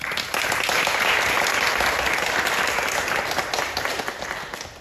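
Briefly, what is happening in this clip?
Audience applauding.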